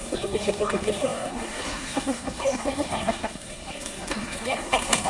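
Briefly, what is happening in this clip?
Backyard chickens, hens and roosters, clucking steadily in many short calls.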